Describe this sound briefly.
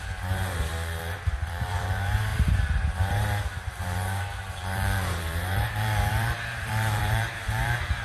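An engine running.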